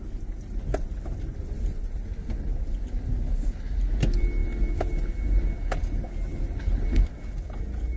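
A vehicle driving slowly over a rough, wet dirt track: a steady deep rumble from the ride, broken by a few sharp knocks and clicks as the wheels and suspension take rocks and ruts.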